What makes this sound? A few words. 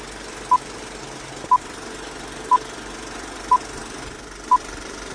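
countdown beep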